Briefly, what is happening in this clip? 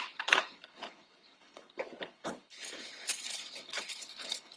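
Clear plastic packaging bags crinkling and rustling as small parts are unpacked and handled, in irregular bursts mixed with light clicks and taps.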